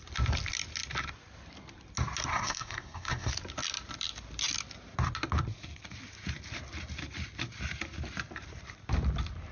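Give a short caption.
Ratchet wrench with a socket clicking in several short bursts with pauses between them, as the clutch-cover bolts of a small ATV engine are loosened and spun out. Light metallic clinks of the tool and bolts are mixed in.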